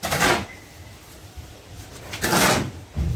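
Short-handled shovel scraping and scooping through a sand and cement-binder screed mix on a concrete floor, pushing it into the water. Two strokes, about two seconds apart.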